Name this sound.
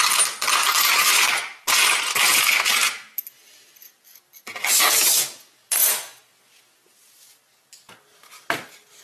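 bolts and washers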